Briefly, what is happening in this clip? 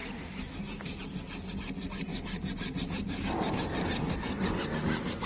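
Hacksaw cutting through a white plastic (PVC) water pipe in quick, even back-and-forth strokes.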